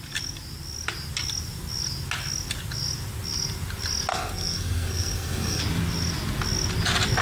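A cricket chirping in an even rhythm, about two chirps a second, with sharp clicks from the plastic toy excavator and its rubber track being handled. A low rumble grows louder through the second half.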